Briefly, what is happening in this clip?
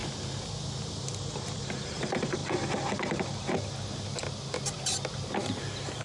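Scattered small metallic clicks and taps of pliers working at tight nuts on a fence charger's post mount, loosening them.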